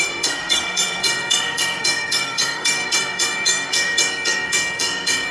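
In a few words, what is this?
crossing bell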